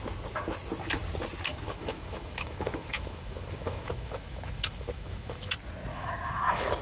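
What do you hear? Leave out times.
Close-miked chewing of grilled squid and fresh seaweed: irregular sharp, crisp crunches and wet mouth clicks.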